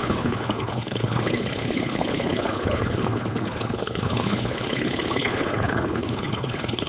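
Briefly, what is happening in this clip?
Three sharp lighter clicks.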